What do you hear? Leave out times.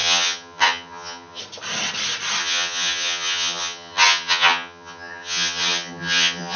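Soft pastel sticks scraping across cartridge paper on a wooden board, laying down a base coat in runs of quick strokes with short pauses. Sharp ticks come here and there as the stick strikes the paper.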